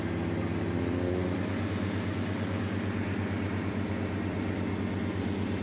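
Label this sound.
boat engine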